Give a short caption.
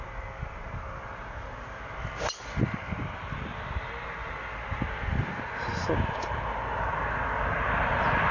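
A driver striking a golf ball off the tee.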